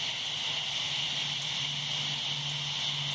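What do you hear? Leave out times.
A chorus of annual cicadas singing: a loud, steady, high-pitched buzz that holds without a break.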